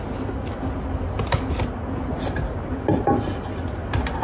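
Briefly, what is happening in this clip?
Hard plastic stacking rings clicking and clacking as they are handled and slid onto the toy's plastic cone, with runs of quick small clicks and a few sharper knocks, over a faint steady hum.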